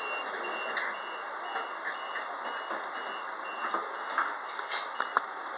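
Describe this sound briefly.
Door-closing warning beeps of a Queensland Rail SMU 260-series electric train.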